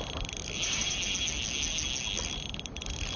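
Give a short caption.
Shimano Stradic CI4 1000 spinning reel's drag buzzing as a hooked golden trevally pulls line off the spool.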